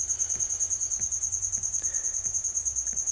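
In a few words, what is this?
cricket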